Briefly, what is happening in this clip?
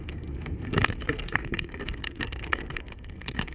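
Riding noise from a bicycle-mounted camera: a steady low rumble of wind and tyres on asphalt.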